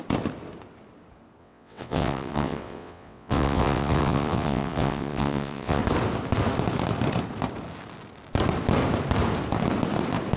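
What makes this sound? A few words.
fireworks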